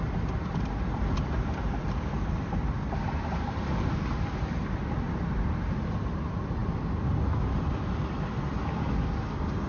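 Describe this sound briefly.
Steady road noise of a moving car: a continuous low rumble of engine and tyres that holds even throughout.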